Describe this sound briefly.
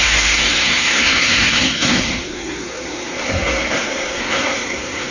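Cordless drill driving screws into mezzanine floor sheeting.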